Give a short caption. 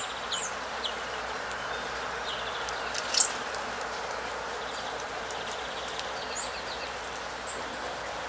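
Outdoor background ambience: a steady hiss, with short, high bird chirps scattered throughout. A few sharp clicks stand out.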